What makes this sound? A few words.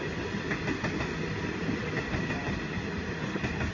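freight train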